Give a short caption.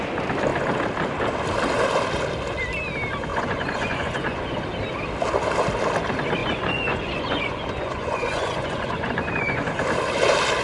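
Steady road and wind noise from a car driving, with short high chirps now and then.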